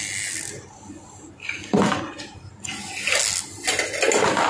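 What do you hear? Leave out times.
Coiled heating-element wire being stretched out by gloved hands, with scattered rustles and scrapes as the coil slides and springs on the bench.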